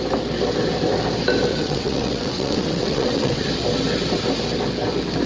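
Pancake batter sizzling softly and steadily on a hot electric griddle as it is ladled on, with a light clink about one and a half seconds in.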